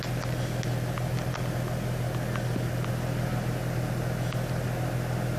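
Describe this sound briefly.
A vehicle engine idling steadily with a low hum.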